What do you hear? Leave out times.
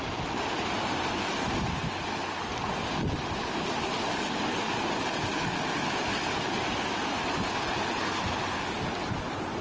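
Small waves breaking and washing up on a sandy beach, a steady surf wash, with wind buffeting the microphone in low rumbles.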